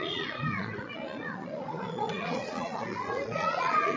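Several children talking and calling out over one another as they play, a steady jumble of overlapping young voices.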